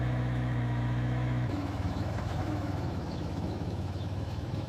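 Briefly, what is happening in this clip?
Mini tractor engine running steadily with an even drone while pulling a plough through soil.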